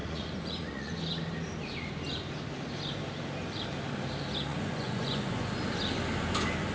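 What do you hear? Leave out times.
Small birds chirping and singing in short, high, repeated calls.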